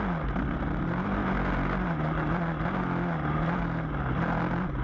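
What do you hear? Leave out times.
Yamaha dirt bike engine running hard, its pitch rising and falling again and again as the throttle is opened and closed.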